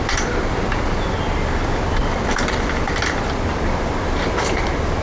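A few light, scattered clicks and taps from hands working the folding e-bike's saddle and seat post, with a short cluster of clicks about two and a half seconds in.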